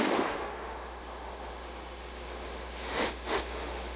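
A flintlock black-powder rifle fires once, a sharp shot that dies away over about half a second. A little after three seconds in come two short breathy sounds.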